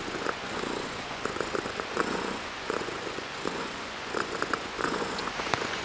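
Tabby house cat purring softly and steadily, the purr swelling and easing with each breath about once a second. Faint small ticks come through over it.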